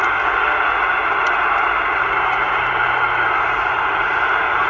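Steady static hiss from the speaker of an AnyTone CB radio receiving on lower sideband, with no station talking, only band noise.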